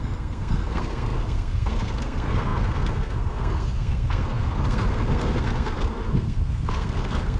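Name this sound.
wind noise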